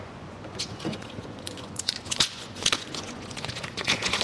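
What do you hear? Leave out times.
Thin plastic wrapping being torn and crumpled off a new panel air filter.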